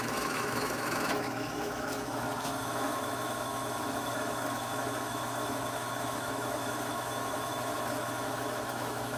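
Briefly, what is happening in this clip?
Benchtop drill press running steadily with a bit drilling pin holes through a knife blade blank.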